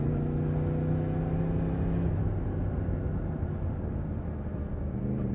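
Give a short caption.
Yamaha MT-10's crossplane inline-four engine pulling through the gears under way. Its pitch climbs in each gear and breaks off briefly at each quick upshift.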